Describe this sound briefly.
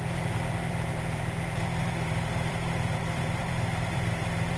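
Cessna 172's piston engine and propeller running steadily in cruise flight, a constant low drone, with wind rushing over the camera mounted outside on the wing.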